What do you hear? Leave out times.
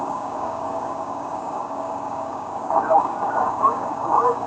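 Amateur shortwave receiver tuned in lower sideband across the 40-metre band in 1 kHz steps.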